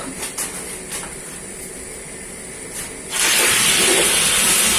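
Floured turkey pieces frying in butter in a non-stick pan over a raised gas flame: a loud sizzle that starts abruptly about three seconds in, after a few faint clicks.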